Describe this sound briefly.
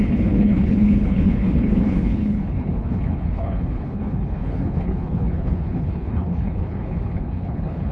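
Steady hum of airliner jet engines running at taxi power.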